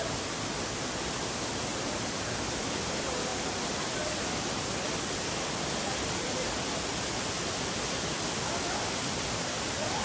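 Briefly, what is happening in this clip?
A waterfall's steady rush of falling water: an even, loud hiss and rumble that does not change.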